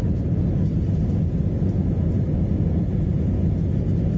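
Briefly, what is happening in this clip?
Jet airliner's engines and airframe heard from inside the passenger cabin as a steady low rumble while the aircraft taxis, holding an even level with no spool-up.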